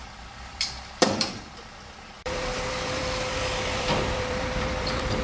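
Two sharp knocks in the first half. Then, from about halfway, a steady, louder engine hum with a constant whine, the mobile crane running as it holds a heavy locomotive section on its hook.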